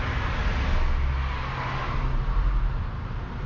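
A steady low rumble with an even hiss over it.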